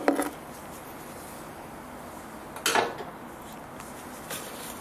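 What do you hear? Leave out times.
A metal air-conditioning pipe is worked by hand into its fitting on the car's condenser, giving a few light metallic clicks and knocks.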